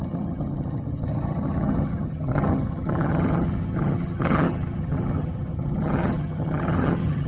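Large touring motorcycles idling and running at a crawl, a steady low engine rumble with several brief louder bursts over it.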